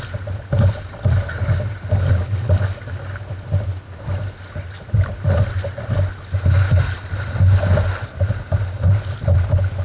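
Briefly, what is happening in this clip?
Sea water slapping and splashing against a kayak's hull as it is paddled through choppy water, in irregular low thuds and surges.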